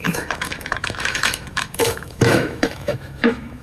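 Tire irons clicking, knocking and scraping against a lawn mower's metal wheel rim as the soaped tire bead is levered over the rim edge. A run of short sharp clicks, the heaviest knock about two and a half seconds in.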